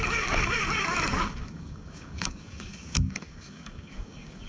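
Two sharp clicks, under a second apart, as a bass jig dangling on fishing line is caught and handled by hand.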